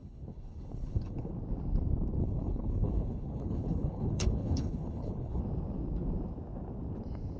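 Wind buffeting the microphone, a loud rumble that swells through the middle, with a couple of sharp clicks about halfway through.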